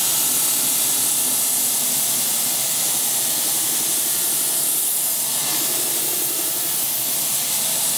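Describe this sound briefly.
Shoe-repair finishing machine running steadily: a constant motor hum under the whir of spinning buffing brushes and wheels, as the edge of a newly fitted leather sole is buffed.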